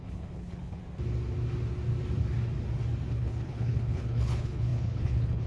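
Low, steady machinery rumble with a hum, stepping up louder and changing pitch about half a second in.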